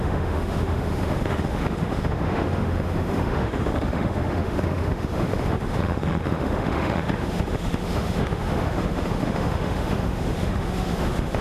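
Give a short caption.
DJI Phantom 2 quadcopter's brushless motors and propellers running in flight, a steady buzzing hum heard from the camera on the drone, with wind buffeting the microphone.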